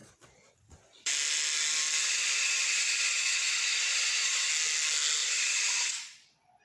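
Electric toothbrush buzzing against a rubber chicken toy's beak: a steady, loud motor buzz that starts suddenly about a second in, holds for about five seconds, then dies away.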